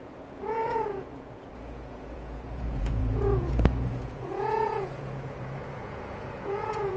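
Female cat in heat calling: four meows, each rising then falling in pitch, about two seconds apart, the second one short. This is the mating call of a queen in season. A sharp click comes about four seconds in.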